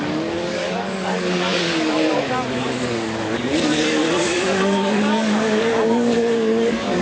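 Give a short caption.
Several dirt-track race car engines revving at once as the cars race past, their pitches rising and falling as they accelerate and shift.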